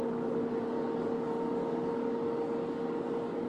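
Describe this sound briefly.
Interior of a moving city bus: the engine drones and the tyres roll steadily on the road, with several held humming tones.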